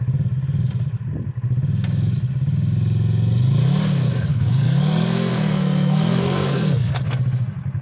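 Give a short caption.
Polaris RZR side-by-side's engine running.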